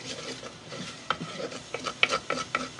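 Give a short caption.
A spoon stirring onion, garlic and colorau frying in a soapstone pot, with irregular clicks and scrapes against the pot over a faint sizzle.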